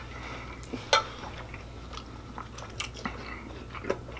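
Steel knives and forks clinking and scraping on white ceramic plates as steak is cut, a few scattered sharp clinks, the loudest at the start and about a second in.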